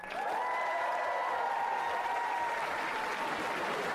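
Studio audience applauding steadily. A held high tone rides over the clapping for the first three seconds or so.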